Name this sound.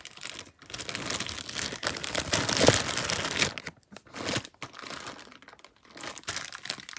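plastic packaging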